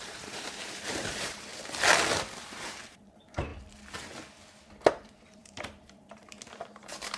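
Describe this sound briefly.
Plastic bubble wrap and bag crinkling and rustling as a small photo printer is unwrapped by hand.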